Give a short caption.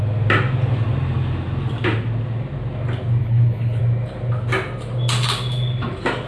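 Clinks and taps of steel plates and bowls as rice is eaten by hand.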